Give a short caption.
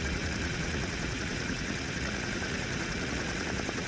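Helicopter in flight, heard close to the airframe: a steady, rapid beat of the rotor blades with a steady high-pitched whine over it.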